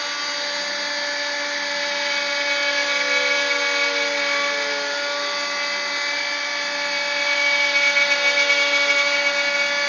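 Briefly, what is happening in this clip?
Small variable-speed laminate router on a homemade CNC machine, running with a steady high whine while its bit cuts into a wooden board. Stepper motors driving the axes sing in gliding tones that rise and fall as the gantry speeds up and slows down.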